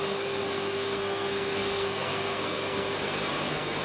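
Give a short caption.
Steady drone of a running PVC shoe-sole injection moulding machine.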